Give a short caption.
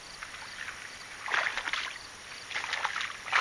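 Water splashing in short bursts as a hooked fish thrashes at the surface near the bank.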